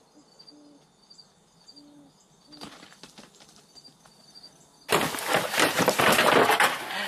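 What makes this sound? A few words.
cricket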